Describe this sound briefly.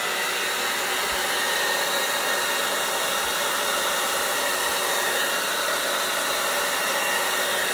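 Handheld hair dryer blowing steadily, blasting air across wet poured acrylic paint to spread it outward.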